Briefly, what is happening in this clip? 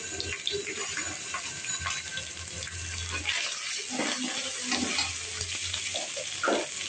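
Oil sizzling in a wok as sliced onions, spice powder and green chillies fry, with a spatula scraping and clicking against the pan. Later, water goes into the pan and the sizzle gives way to bubbling.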